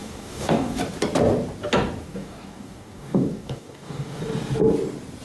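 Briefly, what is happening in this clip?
Wooden drawers and sliding parts of a sculpted wooden box being pulled out and pushed back.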